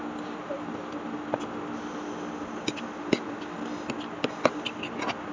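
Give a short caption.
A metal fork clinking and scraping against a ceramic plate while twirling and lifting noodles: short, sharp clicks at irregular intervals.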